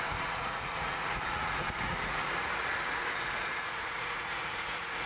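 Land Rover Range Rover (L405) engine idling steadily with the hood open, an even hum with no change in speed; the engine is overheating.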